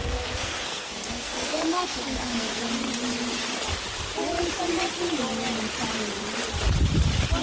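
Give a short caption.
Tall grass and cane stalks rustling and brushing as people push through them on foot, with faint distant voices talking throughout.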